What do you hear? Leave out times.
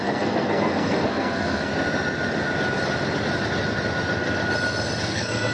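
BNSF freight train with diesel locomotives passing on curved track: a steady rumble of engines and rolling cars.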